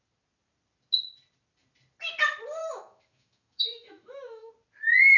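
African grey parrot vocalizing: a short high chirp, then a few speech-like mumbled calls, and near the end a loud whistle that rises, dips and rises again, the loudest sound here.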